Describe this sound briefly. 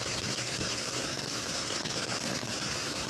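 Steady rain falling: an even hiss with many sharp separate drops ticking through it.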